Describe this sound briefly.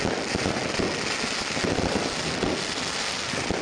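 Aerial fireworks going off in a dense, continuous crackle of bangs and pops.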